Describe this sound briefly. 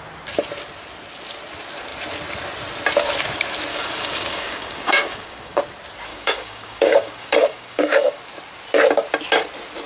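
Cabbage stir-fry sizzling in a steel pan while a metal spoon stirs it, scraping and clanking against the pan in runs of sharp strokes.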